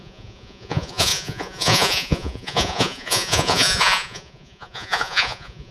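Brass .223 cases clinking and clicking against the metal shellplate of a Dillon XL750 progressive reloading press as they are handled. A rapid run of small metallic clicks starts about half a second in and lasts about three and a half seconds, followed by a shorter run.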